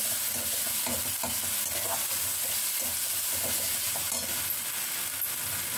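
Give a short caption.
Chopped onion, green chilli, garlic and ginger frying in oil in a metal kadai, sizzling steadily, while a steel spatula stirs and scrapes against the pan with occasional light clinks.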